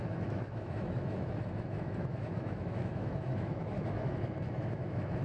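Cabin noise of a Malaysia Airlines Boeing 737 on its take-off roll: the jet engines at take-off thrust and the wheels rumbling over the runway, heard from inside as a loud, steady, low din.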